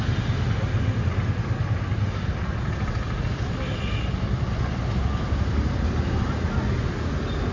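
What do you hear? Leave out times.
Steady, loud rumble and hiss of outdoor road traffic.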